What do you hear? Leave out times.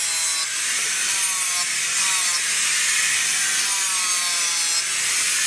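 Handheld angle grinder with an abrasive disc grinding a steel sword blade.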